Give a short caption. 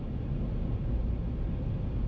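A car driving along a road, heard from inside the cabin: a steady low rumble of tyre and engine noise.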